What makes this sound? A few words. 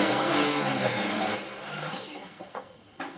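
power tool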